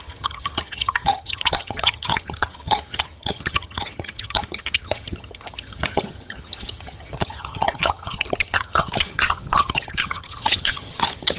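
Close-miked chewing of fresh fruit: a dense run of small wet clicks, squelches and crunches from the mouth, getting louder and busier in the second half.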